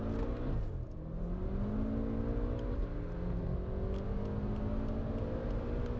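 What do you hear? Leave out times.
Onboard sound of two twin-turbocharged engines, an Audi RS6 5.0 V10 and a BMW M5 4.4 V8, at full-throttle acceleration.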